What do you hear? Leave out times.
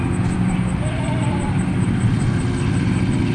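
Steady low motor hum.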